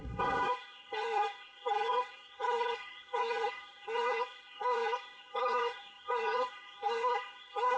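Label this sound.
car alarm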